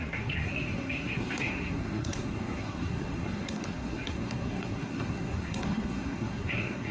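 Computer mouse clicking: a dozen or so scattered single clicks, faint over a steady low room hum, with a short patter of quick higher-pitched ticks near the start and again near the end.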